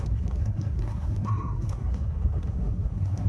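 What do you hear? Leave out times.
Car rolling along an unpaved gravel road, heard from inside the cabin: a steady low rumble of tyres and body, with scattered clicks and crackles of gravel against the car.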